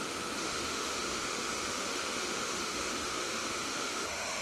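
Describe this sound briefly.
Steady rush of a waterfall, falling water pouring down a rock cliff.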